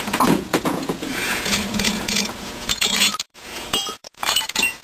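Light metallic clinks and knocks of steel tools and engine parts being handled on the bench, with one louder clink about half a second in and scattered smaller ones after.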